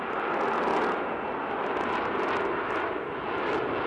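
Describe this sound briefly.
F-35B Lightning II jet noise from its Pratt & Whitney F135 engine. First a falling whine fades as a jet slows on the runway.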